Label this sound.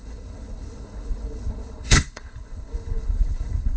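air rifle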